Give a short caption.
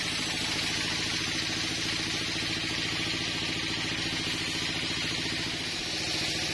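HAITA vertical band sawmill running steadily as its blade cuts lengthwise through a log: a constant machine drone under the hiss of the saw in the wood.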